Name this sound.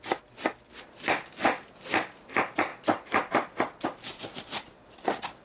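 knife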